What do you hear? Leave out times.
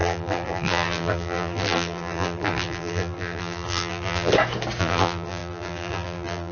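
Scissors snipping through a thin plastic placemat: an irregular run of short cuts.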